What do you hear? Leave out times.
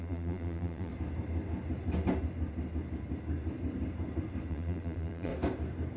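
Train running along the track, heard from its rear end.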